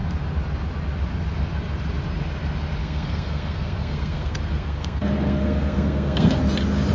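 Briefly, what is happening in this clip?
Excavator diesel engine running steadily with a low hum.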